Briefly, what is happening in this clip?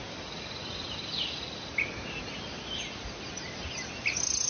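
Several songbirds singing and chirping.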